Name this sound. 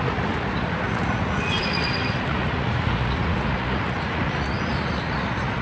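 outdoor ambience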